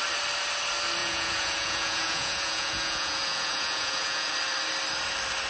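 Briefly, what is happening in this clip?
Angle grinder with a thin cut-off wheel running and cutting through a steel rod, a steady motor whine over the harsh noise of the disc on metal.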